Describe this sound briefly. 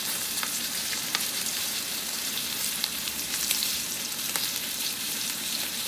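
Tomahawk ribeye searing in oil and butter in a hot cast iron skillet: a steady sizzle with scattered crackles and pops, the final sear of a reverse-seared steak.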